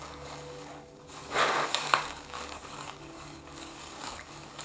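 A plastic carrier bag rustling and crinkling as it is handled, with one short loud burst about one and a half seconds in that ends in a sharp crackle.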